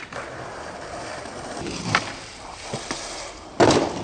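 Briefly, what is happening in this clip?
Skateboard wheels rolling on stone paving, broken by about eight sharp clacks and slams of the board popping and hitting the ground on attempts at a hardflip down a stair set.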